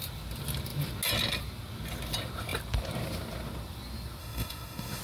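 Small handling sounds while working on the motorcycle: one sharp, hard clink a little over a second in that rings briefly, then a few faint clicks.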